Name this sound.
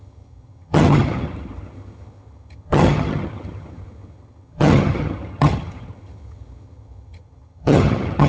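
fireworks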